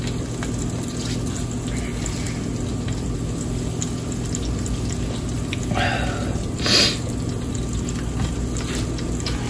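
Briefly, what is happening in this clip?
Breaded cube steaks deep-frying in a pot of hot oil, bubbling and crackling steadily.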